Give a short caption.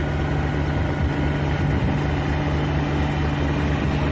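John Deere 3036E compact tractor's three-cylinder diesel engine running steadily under load as it works a rear implement through flooded mud.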